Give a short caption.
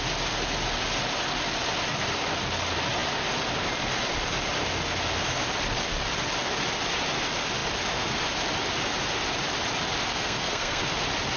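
Heavy rain falling on a moving car's roof and windshield, heard from inside the cabin as a steady, dense hiss.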